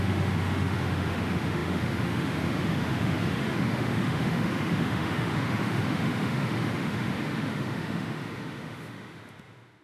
Neringos sav., Lithuania - Field Near the Art Colony
Recordist: Aleksandar Baldazarski
Description: In the field near the Nida Art Colony. Subtle bird sounds in the distance, cars in the background and wind noises. Recorded with ZOOM H2N Handy Recorder.
4 August, 17:44